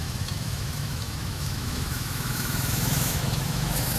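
Motorbike engines running steadily as they go along the road, a low continuous hum with no sudden sounds.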